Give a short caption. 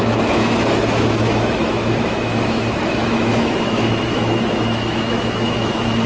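New York City subway train moving along the station track.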